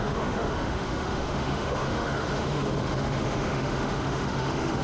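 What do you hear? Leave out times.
Boeing 747-400 jet engines running at taxi power as the jet turns onto the runway: a steady, broad noise heavy in the low end that does not rise or fall.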